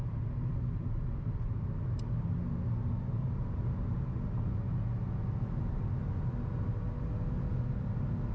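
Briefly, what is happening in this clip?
Steady low road and engine drone heard inside a car's cabin while cruising at highway speed.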